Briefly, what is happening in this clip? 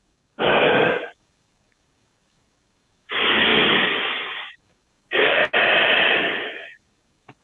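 A man taking deep chest breaths, heard as about six rushes of air in and out with gaps between them.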